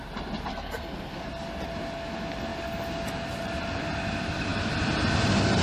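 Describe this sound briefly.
Stadler FLIRT electric multiple unit approaching and passing close by, its wheel and rail noise growing steadily louder over a steady whine.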